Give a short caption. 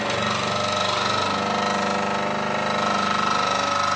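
Variable-speed scroll saw running, its reciprocating blade cutting through a hand-fed acrylic sheet with a steady mechanical whine, broken by a few brief dips.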